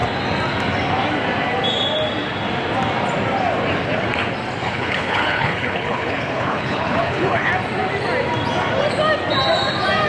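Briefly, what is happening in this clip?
Basketballs bouncing on a hardwood court in a large echoing hall, with short high sneaker squeaks now and then over a steady babble of players' and spectators' voices.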